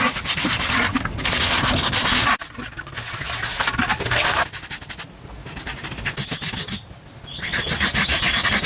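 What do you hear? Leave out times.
A brush scrubbing paint onto a rough cement wall: dense, scratchy rubbing strokes in several separate stretches, each stopping abruptly.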